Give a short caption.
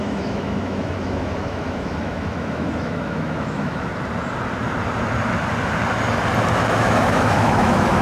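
A 1968 Ford Thunderbird with its 429 V8 drives up the street and past.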